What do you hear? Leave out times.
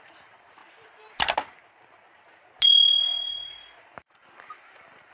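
Axe chopping firewood.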